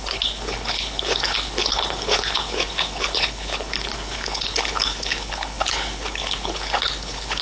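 Close-up chewing of a mouthful of sushi roll: a steady run of small, irregular mouth clicks and smacks.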